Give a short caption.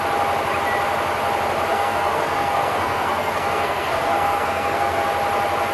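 Semi-truck diesel engine running steadily, heard from inside the cab, as the air compressor builds air pressure toward the governor cut-out.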